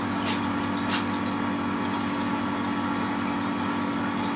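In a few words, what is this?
clicks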